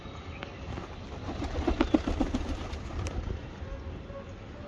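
Domestic pigeons cooing in a flock. About halfway through, one bird gives a short run of low, pulsing coos, the loudest sound.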